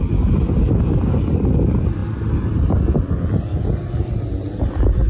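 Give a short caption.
String trimmers (brushcutters) running steadily as they cut grass, with wind buffeting the microphone.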